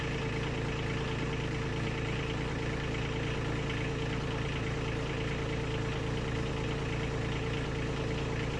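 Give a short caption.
Compact tractor engine catching at once and running steadily at idle.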